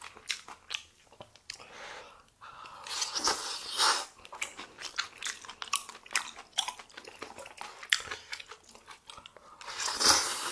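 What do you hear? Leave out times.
A person eating a bowl of malatang: steady chewing and biting with many small wet mouth clicks.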